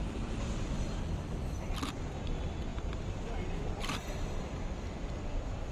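Steady traffic noise with a low rumble and murmuring voices in the background. Two short sharp noises come about two seconds apart.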